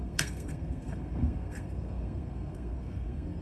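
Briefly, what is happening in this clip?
Scattered light clicks and taps as a small paintbrush and the shaker parts are handled on a workbench, over a steady low hum.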